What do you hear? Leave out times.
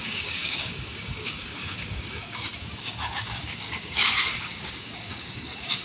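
Water spraying from a garden-hose spray nozzle onto trays of wet sphagnum moss.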